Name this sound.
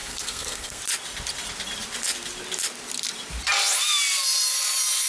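table saw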